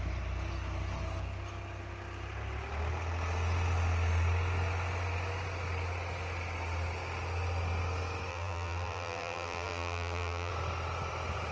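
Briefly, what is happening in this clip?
New Holland 3600-2 tractor's diesel engine running steadily while pulling a tine cultivator through ploughed soil.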